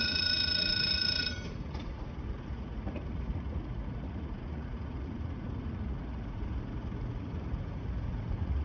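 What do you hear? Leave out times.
Railway level crossing warning bell ringing steadily.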